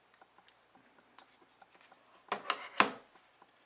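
Handling sounds from a plastic USB hard-drive enclosure and its cable: a few faint ticks, then a short cluster of sharp clicks and knocks about two and a half seconds in, the loudest a second later.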